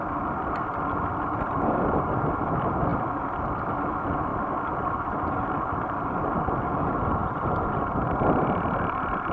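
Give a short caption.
Steady wind buffeting on the microphone of a camera riding on a moving bicycle, mixed with tyre and road rumble, swelling now and then.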